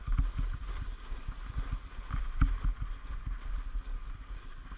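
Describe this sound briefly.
Luge sled runners sliding over the packed snow of a toboggan run: a steady scraping hiss over a low rumble.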